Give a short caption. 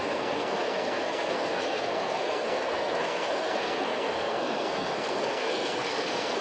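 Freight cars rolling steadily past at close range: steel wheels on rail making a continuous rumble with clicking over the rail joints.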